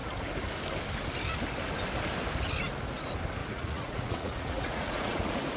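Wind buffeting the microphone with an uneven low rumble, over a steady wash of sea water.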